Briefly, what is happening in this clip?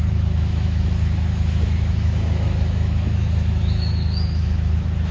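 A steady low mechanical hum, as from a running engine.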